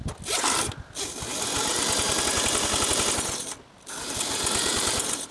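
Cordless drill spinning a single-cylinder small go-kart engine over through a socket on its flywheel nut: the drill's motor whine over the rapid chugging of the engine turning over, in two runs with a short break about three and a half seconds in. The engine is being cranked with what the owner thinks is no fuel in it.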